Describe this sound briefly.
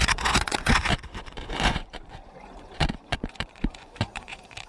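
Scuba diver's regulator breathing, recorded underwater.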